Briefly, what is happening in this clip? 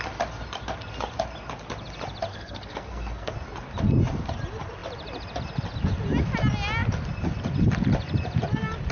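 Draft horses' hooves clip-clopping on an asphalt road at a walk as they draw a wooden horse-drawn caravan.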